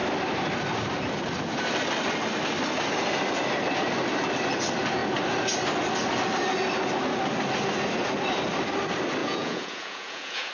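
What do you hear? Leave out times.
Norfolk Southern intermodal freight train's well cars rolling past.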